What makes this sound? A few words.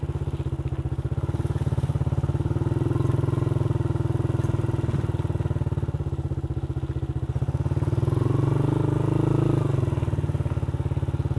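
motorcycle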